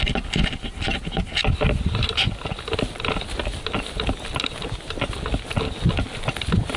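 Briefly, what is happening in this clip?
Footsteps crunching through dry leaves and brush: irregular crunches and rustles.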